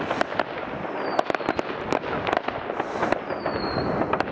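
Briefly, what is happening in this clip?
New Year's fireworks going off all over a town at once: a dense, unbroken crackle of firecrackers and bangs from rockets and aerial shells.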